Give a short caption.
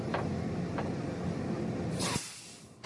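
Semi-truck diesel engine running steadily as the tractor-trailer backs up, with a few short air hisses.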